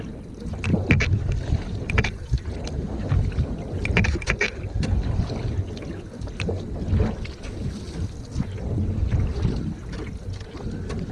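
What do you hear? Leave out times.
Single-blade paddle strokes of a high-kneeling sprint canoeist, the blade splashing in and pulling through the water stroke after stroke. Wind buffeting the microphone makes a steady low rumble underneath.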